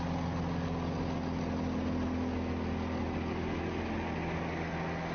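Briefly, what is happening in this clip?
Diesel passenger train running past on the main line: a steady engine drone with several held tones under wheel and rail noise.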